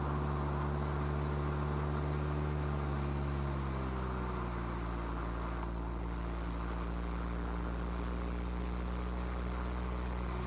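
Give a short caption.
Mazda MX-5's four-cylinder engine through its stock exhaust, pulling steadily uphill.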